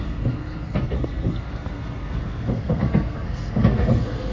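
Blackpool tram running along the track, heard from inside the car: a steady low rumble with irregular knocks and clicks from the wheels on the rails.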